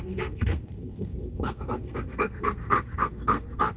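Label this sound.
dog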